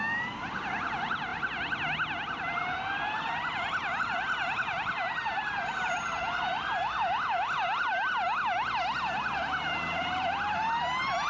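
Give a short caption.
Several police car sirens sounding together: slow rising-and-falling wails overlapped with fast yelps.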